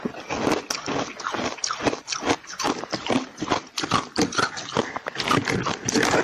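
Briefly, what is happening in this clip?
Close-up crunching and chewing of coloured ice: many sharp, rapid crunches as the ice is bitten and ground between the teeth.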